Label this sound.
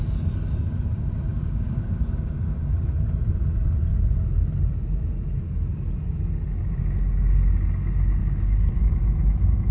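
car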